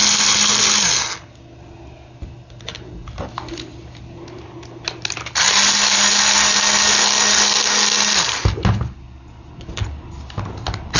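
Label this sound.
electric screwdriver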